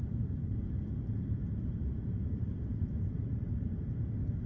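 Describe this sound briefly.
Steady low rumble of jet engines and rushing air heard inside an airliner cabin in flight.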